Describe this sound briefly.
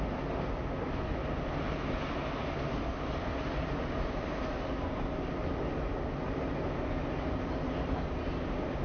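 Budapest M2 metro car heard from inside while running at speed.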